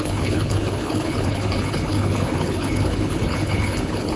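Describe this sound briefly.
Pot of fish paksiw simmering under a glass lid: a faint, steady bubbling hiss with a low hum underneath.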